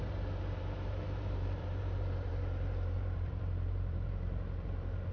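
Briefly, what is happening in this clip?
Bobcat T300 compact track loader's diesel engine running at a low idle.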